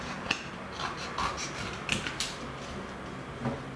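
Small scissors snipping through kraft-paper card, a handful of short, sharp cuts in the first half, then quieter handling of the paper.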